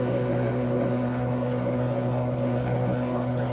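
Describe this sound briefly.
Stihl BR 800 Magnum backpack blower's two-stroke engine running at a steady, unchanging speed, with the rush of its air stream blowing wet snow.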